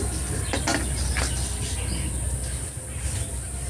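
Insects, crickets or the like, keeping up a steady high-pitched chirring in the background. A brief voice sounds right at the start, and a couple of faint clicks come about a second in.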